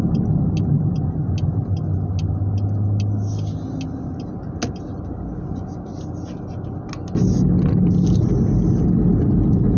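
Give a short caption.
Road and engine noise heard inside a moving car's cabin.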